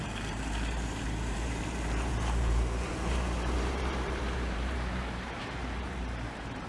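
A city bus pulling away over wet, slushy paving. A low engine rumble swells for about three seconds and then fades, over a steady hiss of wet road noise.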